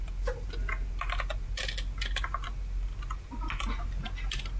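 Computer keyboard being typed on: scattered key clicks, some in quick little runs, over a steady low hum.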